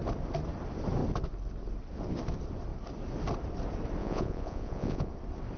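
Wind buffeting the microphone and water rushing past the hulls of a racing catamaran sailing fast, with irregular slaps and splashes as the bows cut through the chop.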